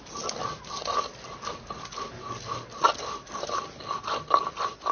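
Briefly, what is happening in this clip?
Spices being ground by hand on a flat stone slab (shil-pata) with a stone roller: uneven crunching and scraping strokes.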